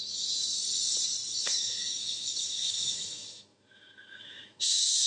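A woman's voice making long, breathy hissing sounds as wordless light-language vocalizing. The hiss stops for about a second roughly two-thirds of the way through, then starts again louder.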